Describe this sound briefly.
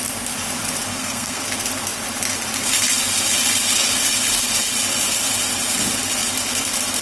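Daikon steaks frying in an oil-filled pan.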